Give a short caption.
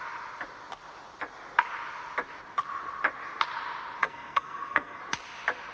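Table tennis ball clicking off rackets and the table in a rally of backspin chops and backhand attacks.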